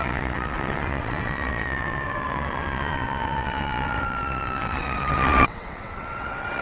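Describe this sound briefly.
Harley-Davidson LiveWire electric motorcycle whining as it rides.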